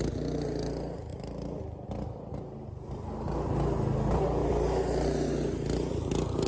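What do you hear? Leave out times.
Predator 420 single-cylinder four-stroke engine of a lifted golf cart running through a new rear exhaust, revving up and down as it drives. It grows louder and fainter as it moves near and away.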